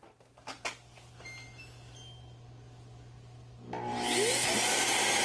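Shark cordless stick vacuum clicking as it is seated onto its auto-empty charging base, followed by a low steady hum and a few faint short beeps. About three and a half seconds in, the base's own vacuum motor kicks on and whines up to speed, running loudly as it sucks the debris out of the stick vacuum's dust bin.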